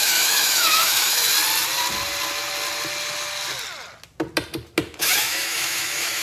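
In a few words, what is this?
power driver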